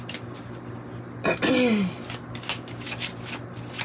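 A tarot deck being shuffled by hand: a run of quick, soft card flicks and slaps. About one and a half seconds in, a short vocal sound falling in pitch is the loudest moment.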